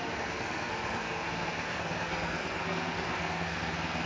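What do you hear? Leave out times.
A 250 motorcycle's engine idling steadily.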